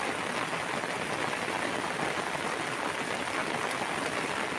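Heavy rain falling steadily on tea bushes: a dense, even hiss with no break.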